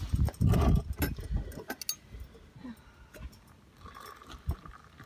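Hot water poured from a camp-stove pot into a cup, a faint trickle in the last second or so, with light clinks and taps throughout and a low rumble about a second in.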